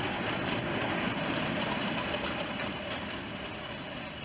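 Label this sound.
diesel locomotive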